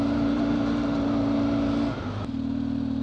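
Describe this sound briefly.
Yamaha dual-sport motorcycle engine running under way on a dirt track, heard from the rider's helmet.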